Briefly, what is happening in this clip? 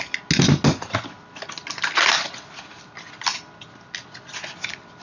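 A Bowman Chrome baseball card hobby box and its packs being opened by hand: irregular ripping and crinkling of wrappers and cardboard.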